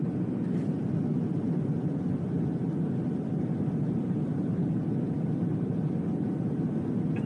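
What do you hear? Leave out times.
Steady low roar of a jet airliner's cabin during the climb after takeoff: engine and airflow noise heard from a window seat.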